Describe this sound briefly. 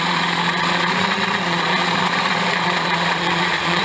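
Hexacopter's six electric motors and propellers whirring steadily and loudly, heard from the camera on the craft itself, with a hiss of rushing air underneath. The pitch wavers a little now and then as the motors adjust speed.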